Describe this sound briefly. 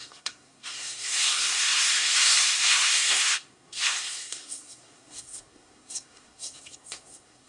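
Mixing rice flour into mashed sweet potato dough in a glass bowl and kneading it by hand: a run of short scraping and rubbing strokes.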